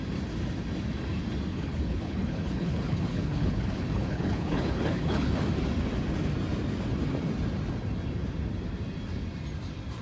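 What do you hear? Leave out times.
Freight train cars rolling past at close range: a steady rumble of steel wheels on the rails.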